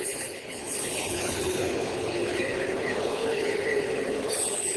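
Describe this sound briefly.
Double-stack intermodal freight train rolling past.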